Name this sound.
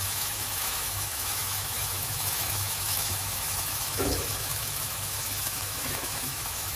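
frying steak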